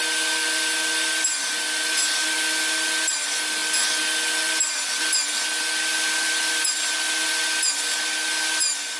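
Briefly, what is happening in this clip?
Table saw starting up.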